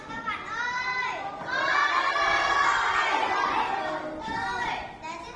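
Children's voices: a single child's high voice calling out, then a class of children calling out together for a couple of seconds, the loudest part, then one voice again.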